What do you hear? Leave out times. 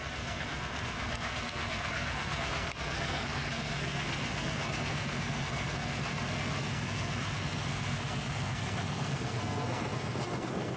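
Twin WDG-3A ALCO-design diesel locomotives hauling an express passenger train past close by at speed.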